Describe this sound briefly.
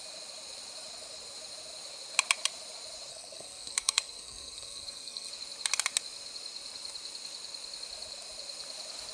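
Steady high drone of insects.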